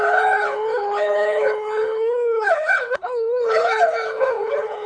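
Two dogs howling together in long, wavering, overlapping howls, with a brief break about three seconds in. They are howling in response to a siren.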